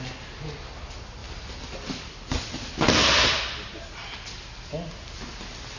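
A wrestler taken down onto a padded mat: a sharp smack about two and a half seconds in, then a half-second louder thud and rush of noise as the body lands.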